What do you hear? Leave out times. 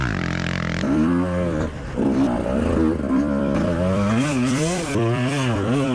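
Motocross dirt bike engine revving up and down again and again as it is ridden through corners.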